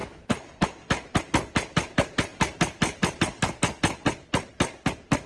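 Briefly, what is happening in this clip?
Small hammer tapping a ball bearing down onto the stator shaft of a CYC X1 Pro Gen 2 e-bike mid-drive motor, pressing the bearing into place.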